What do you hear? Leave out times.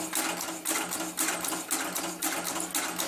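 Automatic packing-clip making machine running.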